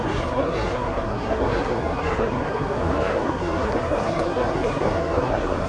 Budapest, Metro - Drive to the airport
The metro is driving into the station, entering the metro, the ride from Deak Ferenc Ter to the last station in the direction to the airport. Tascam DR-100, recorded with the build in microphone.